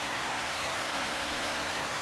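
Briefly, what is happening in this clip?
Steady rushing noise, even and unchanging.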